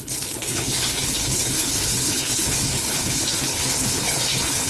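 Ground-tomato masala cooking in ghee in a nonstick kadhai, sizzling steadily and quietly with faint scattered crackles.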